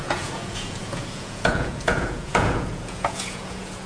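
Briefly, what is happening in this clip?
A heavy steel cleaver chopping cobia fillets into pieces on a wooden chopping block.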